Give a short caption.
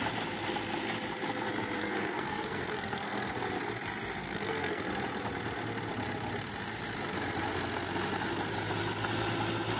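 Small crawler bulldozer's diesel engine running steadily under load with a low drone, its pitch sagging slowly now and then.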